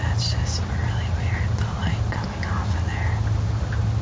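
A person whispering faintly over a steady low hum, with a few hissy sibilant sounds about half a second in.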